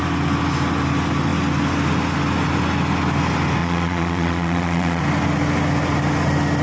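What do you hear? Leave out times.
Diesel engine of a Shantui SD16 crawler bulldozer running steadily under load as it pushes a pile of soil, growing louder as it comes closer.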